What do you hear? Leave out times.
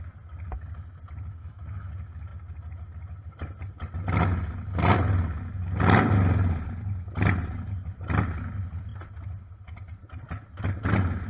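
Harley-Davidson V-twin motorcycle engine idling.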